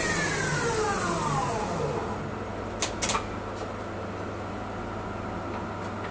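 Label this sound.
CNC lathe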